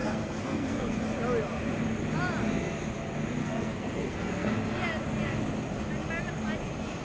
Soundscapes > Urban
Tagebau Welzow-Süd
In a barren land, an excavator rumbles and roars with its mechanical feast.
Field-recordinig, Hum